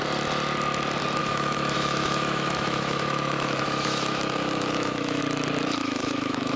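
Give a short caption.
Dirt bike engine running at low, fairly steady revs while the bike is ridden along a dirt trail.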